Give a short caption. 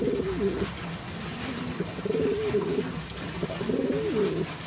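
Domestic pigeon cooing.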